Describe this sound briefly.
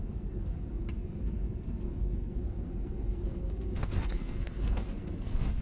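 Jet airliner cabin noise at a window seat on the landing.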